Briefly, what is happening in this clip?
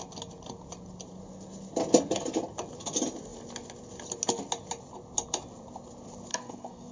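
Irregular light metallic clicks and clinks as small 10 mm bolts and a metal thermostat cover are handled and threaded in by hand on an engine.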